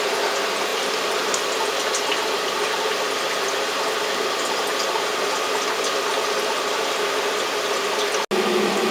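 Steady hiss of water flowing through a running Hydrologic Stealth reverse osmosis filter system as it filters city water.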